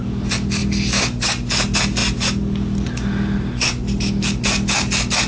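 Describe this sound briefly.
Aerosol can of white colour hairspray sprayed onto hair in many short, quick puffs. The puffs come in three runs with short pauses between them.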